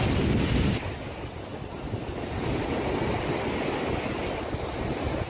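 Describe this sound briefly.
Sea surf breaking and washing up a sandy beach, a steady rushing wash of waves, with wind buffeting the microphone.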